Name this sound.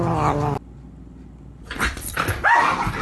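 cat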